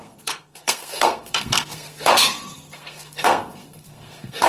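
Hand hammer striking red-hot iron on a stone anvil in a run of about eight irregularly spaced blows, some with a brief metallic ring.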